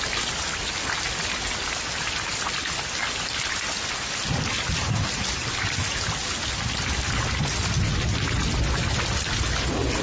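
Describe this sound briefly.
Steady rain with rolls of thunder.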